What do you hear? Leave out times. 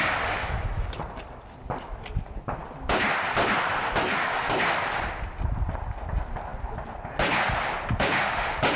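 Gunshots fired in quick strings, each a sharp crack with a short ringing tail.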